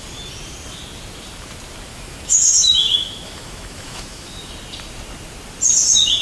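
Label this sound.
flycatcher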